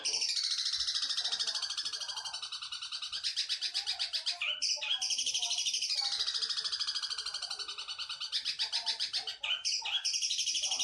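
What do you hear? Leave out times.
Oriental dollarbird calls.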